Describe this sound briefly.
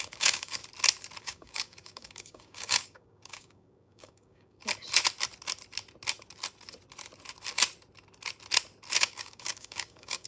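Plastic 3x3 speed cube being turned fast by hand during a solve: quick runs of rattling clicks from the layers, broken by short pauses.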